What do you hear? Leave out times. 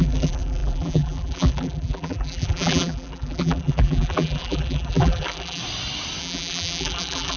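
Car driving on a wet road in the rain, heard from inside.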